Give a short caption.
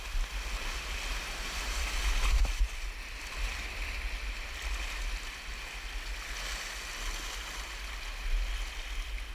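Creek whitewater rushing and splashing over a bare rock slide, heard close up from a camera carried down the chute, with heavy low buffeting on the microphone.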